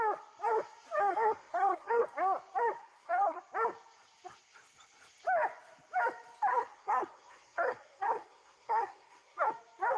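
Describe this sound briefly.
Coonhounds barking treed at the base of a tree.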